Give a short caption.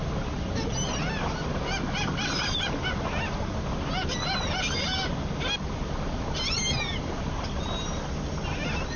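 Birds calling on and off, short high calls.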